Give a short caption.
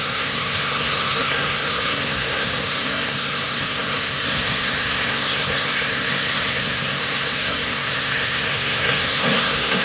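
Vegetables and shredded chicken sizzling steadily in a hot cast-iron skillet while a wooden spoon stirs and tosses them, scraping against the pan.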